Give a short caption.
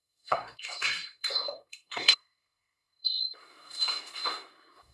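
Knife chopping cauliflower on a wooden cutting board, about seven short strokes.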